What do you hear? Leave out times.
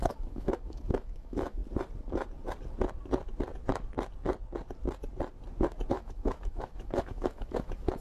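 A person chewing and biting crunchy cartilage ("triangle bone") close to the microphone: a dense, steady run of crisp crunches with hardly a pause.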